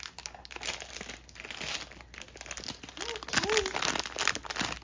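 Crinkly plastic blind-box pouch being crumpled and pulled open by hand: a dense run of crackles, loudest in the second half.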